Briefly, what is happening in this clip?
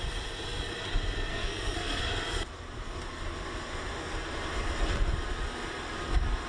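Tracked rice combine harvester running steadily as it drives through the field, a continuous mechanical drone with a faint steady whine in it.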